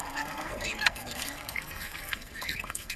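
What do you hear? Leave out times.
Knife cutting mustard greens over a steel plate, with scattered sharp clicks and snips. Faint calls sound in the background.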